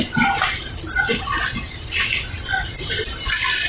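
Egg-coated bread frying in shallow oil in a frying pan, with faint scattered crackles and pops. About three and a half seconds in the sizzle turns suddenly louder and steadier as a second egg-dipped slice goes into the hot oil.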